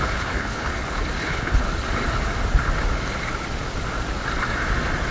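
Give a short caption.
Wind buffeting the microphone over choppy sea water sloshing and lapping against a sit-on-top kayak's hull.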